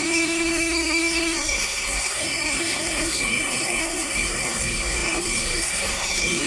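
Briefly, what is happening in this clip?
NC-UV0406 UV flatbed printer running a lamp-only curing pass, with its UV lamp lit over a varnish-printed phone case: a steady mechanical hum with a constant low tone, a thin high tone and hiss.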